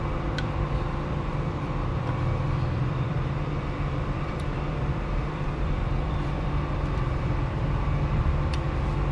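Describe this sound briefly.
Steady low background rumble, with a few faint sharp clicks scattered through.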